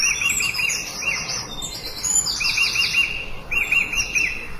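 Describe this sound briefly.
Songbirds singing, several overlapping, in phrases of short repeated chirps.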